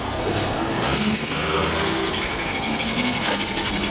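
Road traffic on a busy street: cars and a van driving past close by, a steady mix of engine hum and tyre noise.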